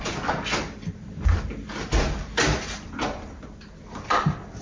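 Glass storage jars with metal lids being set down and moved about on a pantry shelf: about five separate knocks and clinks.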